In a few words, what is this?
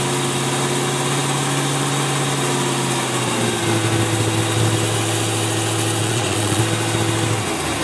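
boat engine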